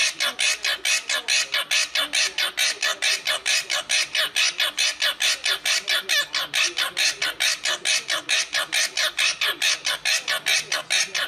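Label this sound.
parrot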